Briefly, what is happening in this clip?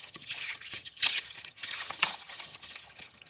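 Bubble wrap and tape crinkling and tearing as a folding knife slits open a wrapped package, with irregular crackles and small sharp snaps.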